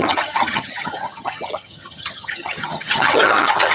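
Irregular splashing and sloshing of shallow muddy water as hands grope for catfish in a drained concrete pond.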